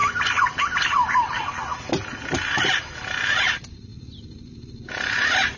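Green pigeons giving quick, sliding whistled calls over the first two seconds or so. Three sharp clicks follow, then two brief rushes of noise.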